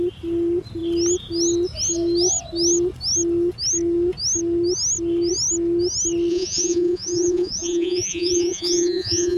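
Barred buttonquail giving its low booming 'um' call, one short hoot repeated evenly about two and a half times a second: the female's advertising call, used as a decoy call to draw in wild buttonquails. Thin, rising chirps of another small bird repeat above it from about a second in until near the end.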